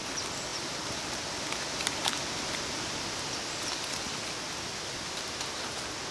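A wooden-handled knife dicing red bell pepper against a wooden bowl: a few short cutting clicks, two close together about two seconds in, over a steady outdoor hiss.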